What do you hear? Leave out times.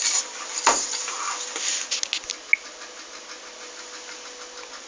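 Kitchen handling noises at a stovetop: scattered clinks and knocks of frying pans, a glass and utensils.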